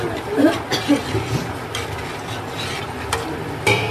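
Metal ladle stirring sheer khurma in a metal pot, scraping and clinking against the pot. A sharp knock comes about half a second in, and a ringing clink near the end.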